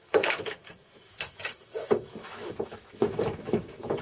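Hands working a webbing strap and metal fittings inside an aircraft fuselage: an irregular run of knocks, clicks and rustles, thickest in the second half.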